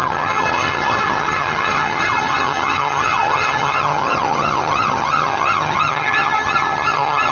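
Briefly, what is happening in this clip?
Several fire engine sirens sounding at once as a convoy of fire trucks passes: a fast warbling yelp throughout.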